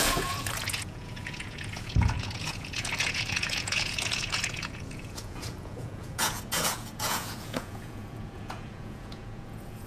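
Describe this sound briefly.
Food-prep clatter: tomato chunks and ice cubes clinking and knocking into a plastic blender jar and a metal bowl, many sharp knocks in quick succession.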